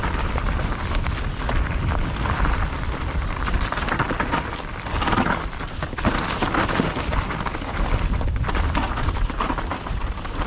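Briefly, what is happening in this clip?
A mountain bike riding down a dirt trail: steady wind rush on the microphone over the noise of the tyres, with frequent knocks and rattles from the bike jolting over roots and bumps.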